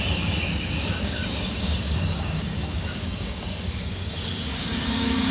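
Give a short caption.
TGV high-speed trainset passing through the station at moderate speed. Its wheels rumble steadily on the rails, growing louder as it approaches, and a steady high-pitched whine joins in as the cars go by.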